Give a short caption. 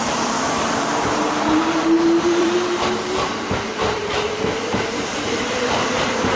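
Kintetsu 12410 series limited express electric train pulling out of the station.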